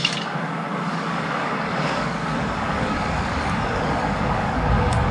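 A few sharp metal clicks as a lock is fitted onto the trailer's hitch coupler, followed by a steady low rumble that swells slightly near the end.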